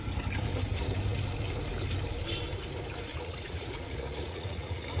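Water sloshing and splashing in a steel bowl as raw trotters are rubbed clean by hand, with small irregular clicks of the pieces knocking together, over a steady low rumble.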